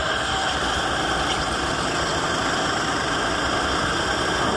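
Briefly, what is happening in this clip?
Onboard sound of a go-kart at racing speed: its engine's pitch slides up and down as it accelerates and lifts through the corners, half buried under a loud, steady rush of wind and mechanical noise.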